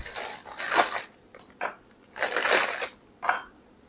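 Rustling and crinkling as ladyfinger biscuits and their packaging are handled and laid into a dish, in three short bursts, the longest about a second.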